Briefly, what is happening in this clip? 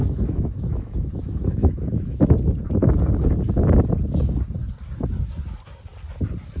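Several dogs playing rough close to the microphone, with a heavy low rumbling noise through much of it and a few short dog vocalisations.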